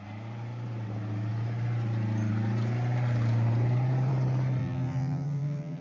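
Off-road race car's engine droning past at a steady pitch that creeps slightly upward, growing louder to a peak about three and a half seconds in, then fading as it goes by.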